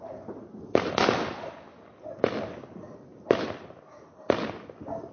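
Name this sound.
fireworks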